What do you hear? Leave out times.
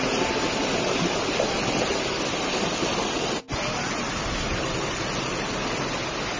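Water of a small rocky stream rushing and splashing down cascades over rock slabs, a steady noise.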